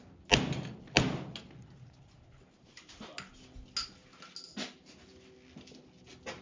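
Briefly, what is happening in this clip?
Gunshots on a cowboy action shooting stage.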